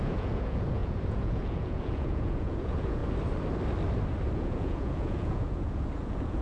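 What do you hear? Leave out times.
Steady wind rumble on the microphone of a camera carried on a moving bicycle.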